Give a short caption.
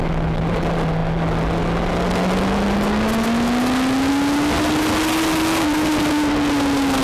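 A race car's engine running hard on track, its note rising and falling in long sweeps as it speeds up and slows down. The sound stays loud throughout, with steady rushing noise underneath.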